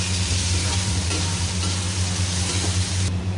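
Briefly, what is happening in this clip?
Chopped onions sizzling in hot oil in an aluminium kadhai while a steel spatula stirs and scrapes them, over a steady low hum.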